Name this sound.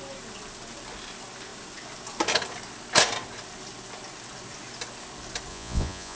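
frying pan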